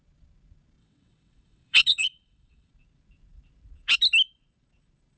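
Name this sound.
bulbul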